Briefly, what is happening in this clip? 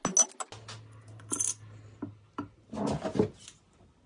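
Hammer blows on steel punches, a cold chisel and letter stamps, driving a design into a thin copper disc on a steel anvil block.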